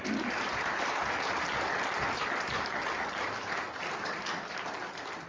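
Congregation applauding, loud at first and fading toward the end.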